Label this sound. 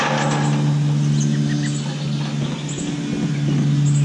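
spirit level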